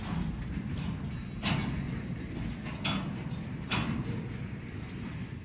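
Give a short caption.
Freight train cars rolling slowly past: a steady low rumble broken by about six sharp metallic clanks and squeaks at irregular intervals.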